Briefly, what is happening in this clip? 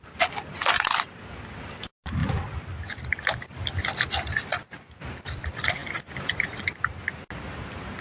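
Small birds chirping in short high calls over a steady high insect whine.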